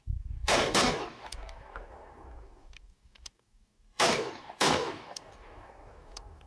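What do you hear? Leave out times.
Spikes Tactical AR-15 midlength rifle in .223 firing semi-automatic.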